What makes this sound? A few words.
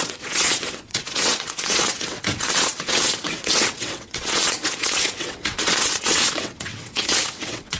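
slime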